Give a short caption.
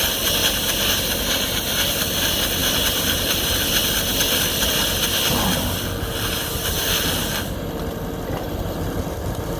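Tractor engine running steadily as it drives a trailed round-bale wrapper turning a grass silage bale in stretch film.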